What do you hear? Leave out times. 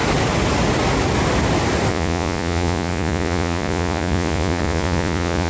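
Una River rapids and waterfalls in high water.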